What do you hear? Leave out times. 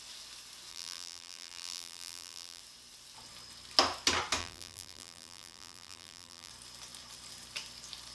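Thick slices of homemade bacon sizzling steadily in a black steel frying pan.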